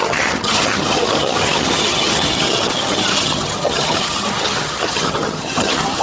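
Cattle cake nuts pouring from a feed sack into a trough: a steady rushing rattle, after a few knocks at the start.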